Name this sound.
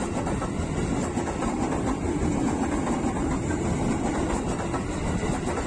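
train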